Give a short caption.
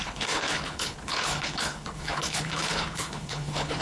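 Packaging rustling, with soft knocks, as it is handled on a tabletop.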